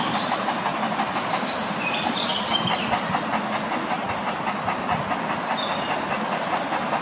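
A dog panting quickly and steadily, faint. A few short bird chirps come about one and a half to two and a half seconds in.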